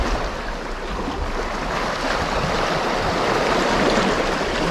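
Sea water washing and swirling over shoreline rocks, a steady rushing that swells and eases gently.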